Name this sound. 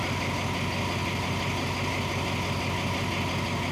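locomotive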